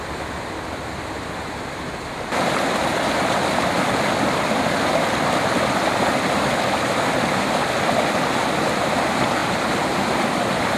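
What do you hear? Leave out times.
Water rushing steadily out of a wooden mill flume and splashing onto rocks.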